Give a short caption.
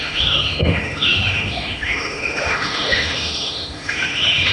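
Birds chirping and singing without a break.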